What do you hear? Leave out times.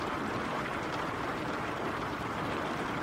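Steady rain falling: a faint, even hiss peppered with fine ticks of individual drops.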